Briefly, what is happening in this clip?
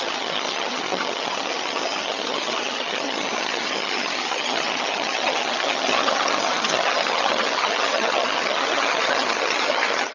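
Shallow creek running over stones, a steady rushing and trickling of water.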